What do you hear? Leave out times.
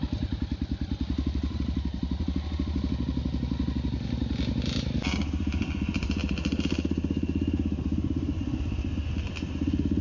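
Single-cylinder four-stroke Honda XR dirt bike engine running under way on a dirt trail, heard from on the bike.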